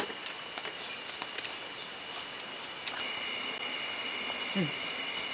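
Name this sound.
crickets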